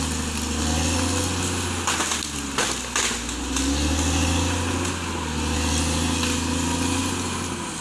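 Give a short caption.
Caterpillar D6R XL bulldozer's diesel engine working, its pitch dropping and rising several times as the revs change.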